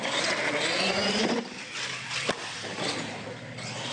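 Radio-controlled monster truck's motor and drivetrain whining, the pitch rising and falling with the throttle as it drives on a concrete floor. It is loud for the first second and a half, then quieter, with one sharp knock about two and a half seconds in.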